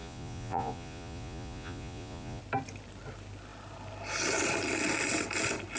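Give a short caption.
A person slurping glass noodles out of hot soup.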